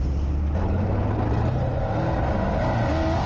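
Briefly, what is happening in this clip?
Winged dirt-track sprint car's V8 engine heard from on board.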